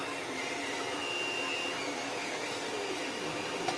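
Steady fan-like whirring of machinery running in the room, with faint shifting tones, and a single click near the end.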